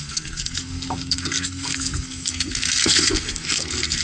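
Fishing pliers and lure hooks clicking and rattling lightly as the hooks are worked out of a caught fish, with a small knock about three seconds in. A faint steady hum runs under the first couple of seconds.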